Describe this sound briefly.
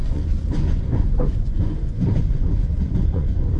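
Passenger train running: a steady low rumble of the carriage with irregular clacks and knocks from the wheels and running gear on the track.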